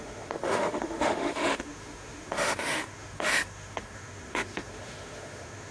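Knife blade scraping diced carrot across a plastic cutting board into a clay bowl: several short rasping scrapes, with a few sharp clicks.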